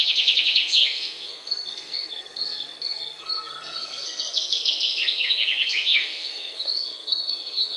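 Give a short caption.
A flock of birds calling together.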